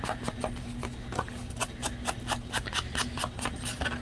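Round ink blending tool dabbed again and again against the edges of a paper card, inking them: a run of quick light taps, about four a second.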